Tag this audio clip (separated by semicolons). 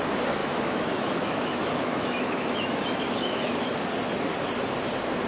agriculture; country; countryside; dog; farmland; Italy; landscape; marche; meadowland; rural